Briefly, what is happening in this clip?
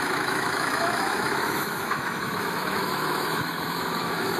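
Diesel engine of a green and yellow John Deere tractor running steadily while it works its front loader, lifting round hay bales on a bale spear.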